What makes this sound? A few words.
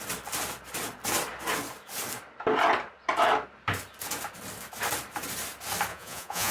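wood scraping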